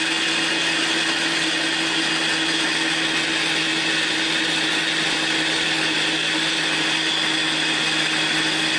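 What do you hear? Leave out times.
Electric mixer grinder running steadily at speed, grinding dry chickpeas into besan (gram flour) in a small stainless steel jar.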